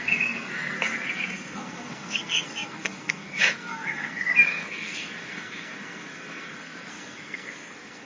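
A duckling peeping in quick runs of short, sweeping calls through the first half, thinning out later, with a couple of sharp knocks about three and a half and four and a half seconds in over a low steady hum.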